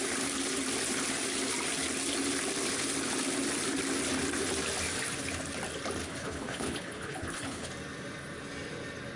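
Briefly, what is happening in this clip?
Toilet flush in full flow.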